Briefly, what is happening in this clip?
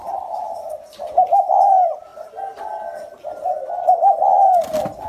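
Caged spotted doves cooing in repeated phrases with hardly a break.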